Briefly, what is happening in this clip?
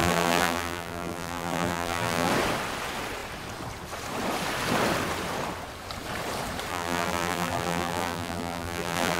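Sea surf: waves washing in and draining back.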